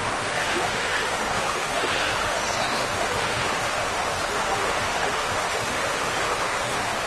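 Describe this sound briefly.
River water rushing steadily at a river confluence. A few brief sharp sounds stand out.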